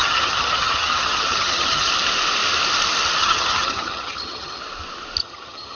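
Mountain stream rushing over rocks, loud at first, then fading to a quieter wash about three and a half seconds in. A single sharp click comes near the end.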